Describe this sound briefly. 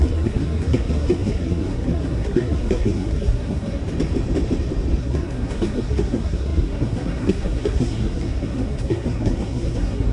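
Freight train cars, tank cars and covered hoppers, rolling past close by: a steady wheel-on-rail rumble full of rapid small knocks from the wheels passing over the track.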